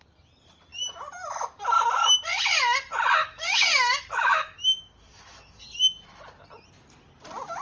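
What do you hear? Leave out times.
Parrots calling: two bouts of loud, wavering squawks.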